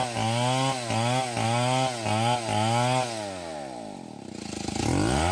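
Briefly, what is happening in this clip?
Stihl MS 070, a big single-cylinder two-stroke chainsaw, running under load while ripping a timber lengthwise into boards.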